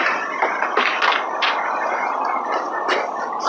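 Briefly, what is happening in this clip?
Scattered knocks and rustling over a steady background noise.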